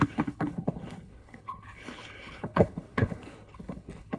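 Scattered clicks, knocks and a short scrape of metal engine parts being handled: a steel flex plate on a metal adapter plate being turned over while a part underneath is worked at by hand. The louder knocks come near the middle and toward the end, with a brief scraping about two seconds in.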